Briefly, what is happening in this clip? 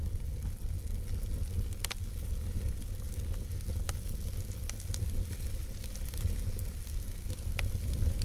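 Wood fire burning in an open-hearth fireplace: a steady low rumble and hiss of the flames with scattered sharp crackles and pops of the burning logs.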